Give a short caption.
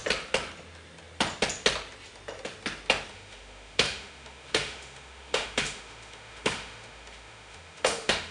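A barefoot person shadowboxing on a tiled floor.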